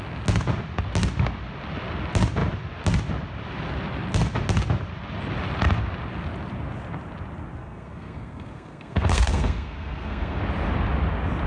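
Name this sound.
fireworks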